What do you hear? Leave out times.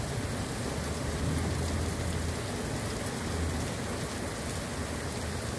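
Heavy rain falling steadily.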